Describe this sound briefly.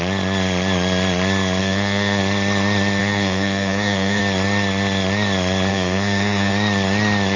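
Small petrol engine of a CY80 mini rotary tiller running hard under load as its 80 cm tines churn untilled, hard ground. The engine speed wavers constantly as the tines bite.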